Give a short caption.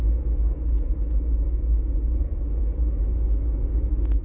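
Wind buffeting the microphone of a moving bicycle, heard as a loud, steady low rumble with a lighter hum of riding noise above it and a few faint clicks now and then.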